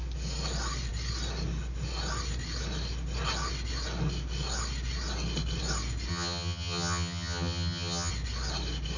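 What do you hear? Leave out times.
Steel knife blade being stroked across a wet Venev bonded diamond stone, 1200 grit side: faint scratchy strokes repeating at an even rhythm as the edge is sharpened.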